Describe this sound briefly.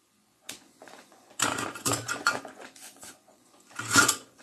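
Small clicks and handling noises of a soldering iron, wire and clip being moved about on a cardboard-covered bench.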